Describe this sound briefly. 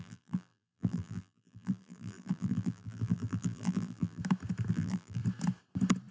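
Typing on a computer keyboard: a couple of single keystrokes.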